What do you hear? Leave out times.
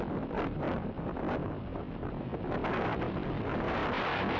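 Loud wind rushing over the microphone of a camera carried on a radio-controlled plane in flight.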